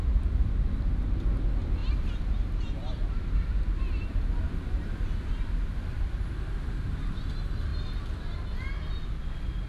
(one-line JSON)
{"title": "迪化公園, Datong Dist., Taipei City - in the Park", "date": "2017-04-10 18:01:00", "description": "in the Park, Child, The plane flew through, Traffic sound", "latitude": "25.07", "longitude": "121.51", "altitude": "8", "timezone": "Asia/Taipei"}